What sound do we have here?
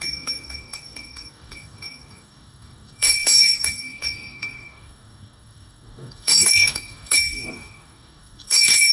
bell ringing
I'm shaking a small hand bell to no rhythm in particular
bell, chime, ring, ringing